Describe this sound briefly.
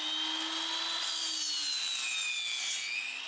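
Benchtop table saw running and cutting through hardbound encyclopedia books. The motor's whine sags in pitch each time the blade bites into the paper, several times over, and picks back up as each cut clears.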